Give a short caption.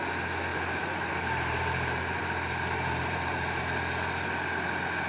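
Mahindra tractor's diesel engine running steadily under load while it powers the backhoe hydraulics digging and lifting soil, swelling slightly in level now and then.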